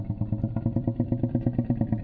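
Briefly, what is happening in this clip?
Reconstructed Carcharodontosaurus call.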